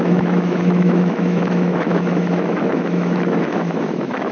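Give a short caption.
A 1986 Ski Supreme ski boat's 351 Windsor Ford small-block V8 runs at a steady pitch as the boat moves across the water, with wind buffeting the microphone.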